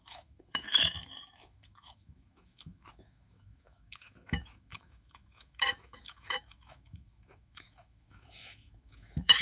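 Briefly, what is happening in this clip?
Close chewing and crunching of fried rat and raw vegetables such as cucumber and lettuce: steady small crackling chews.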